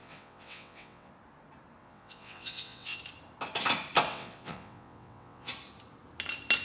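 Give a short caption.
Light clicks.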